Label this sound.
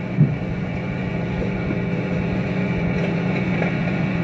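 musical instrument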